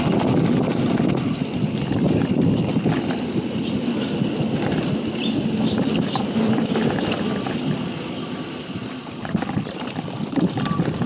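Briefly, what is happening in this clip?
Mountain bike riding over a rough dirt and gravel trail.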